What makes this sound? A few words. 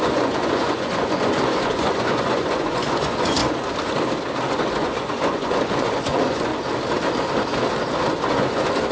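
rain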